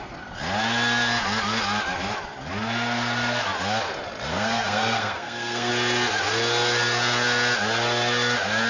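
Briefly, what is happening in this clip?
A backpack leaf blower's engine running at high throttle.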